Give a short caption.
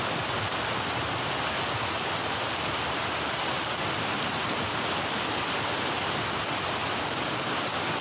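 A steady, even hiss throughout.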